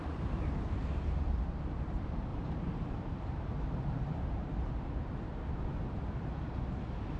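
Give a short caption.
Steady low rumble of outdoor city background noise, with wind buffeting the microphone in uneven swells.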